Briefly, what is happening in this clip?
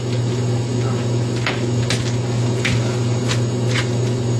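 A knife slicing banana into chunks, its blade clicking and tapping against the tray while the pieces are set down, scattered sharp taps over a steady low hum.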